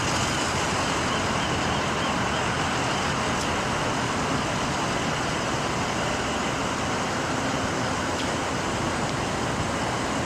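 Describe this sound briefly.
Street traffic noise.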